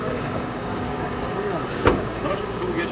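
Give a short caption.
Steady low engine hum of an idling vehicle.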